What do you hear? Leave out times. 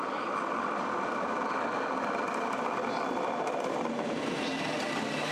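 Electric locomotive 1752 arriving and rolling slowly past at close range with a rake of DB passenger coaches, the wheels running on the rails.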